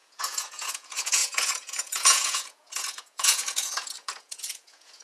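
Dishes and metal utensils clattering and clinking as they are handled at a kitchen counter, in several bursts over about four seconds.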